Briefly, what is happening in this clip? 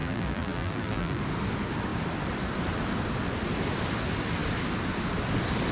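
Steady rushing of whitewater from Granite Rapid on the Colorado River, growing slowly louder as the raft drifts toward it.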